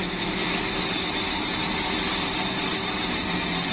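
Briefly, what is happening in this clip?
Large band saw running steadily while a timber is fed through its blade: a continuous machine noise with a steady high tone.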